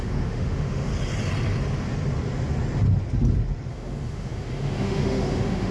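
Steady low rumble of road and engine noise inside a moving car's cabin, with two short low thumps about halfway through.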